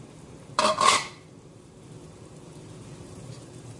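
Broth bubbling at a steady boil in a stainless steel pot, with one brief loud clatter about a second in.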